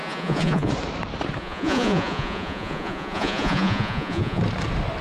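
Inline hockey play: irregular sharp clacks and knocks of sticks, puck and boards over the rumble of skate wheels on the rink floor, with a short falling cry about one and a half seconds in.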